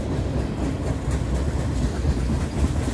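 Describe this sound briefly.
Freight train rolling past close by: covered hoppers and tank cars with a steady rumble of steel wheels on rail.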